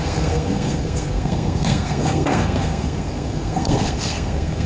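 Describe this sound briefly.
Kitchen knife tapping and scraping on a wooden cutting board while skinning a salmon fillet: about six sharp, irregular knocks.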